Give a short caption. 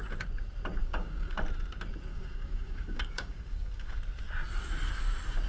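Wind and water noise on board an Extreme 40 racing catamaran.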